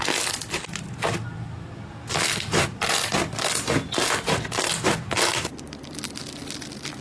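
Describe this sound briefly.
Slime and foam being pressed, poked and cut.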